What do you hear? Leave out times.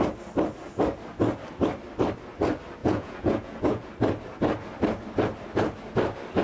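China Railways JS class 2-8-2 steam locomotive working hard while hauling a long train.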